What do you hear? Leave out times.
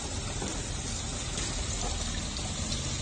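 Water splashing and trickling steadily into a rockery koi pond from its fountain spouts.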